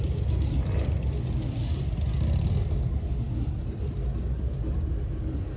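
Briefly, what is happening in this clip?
Motorcycle engines running in street traffic, a loud steady low rumble from many bikes at once.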